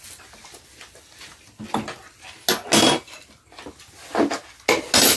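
Spoons and dishes clinking and clattering as people eat, in a few separate short bursts, the loudest about three seconds in and another near the end.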